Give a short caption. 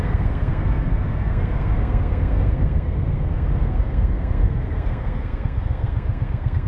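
Motorcycle riding in traffic, heard from a camera mounted on the bike: a steady rumble of engine and wind.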